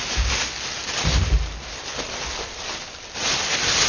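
Plastic bag rustling and crinkling as it is handled, loudest near the end, with a couple of low dull thumps of items being moved on the table.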